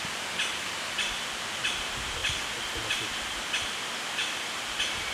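Japanese green woodpecker calling: a steady series of short, evenly spaced notes, about one and a half per second.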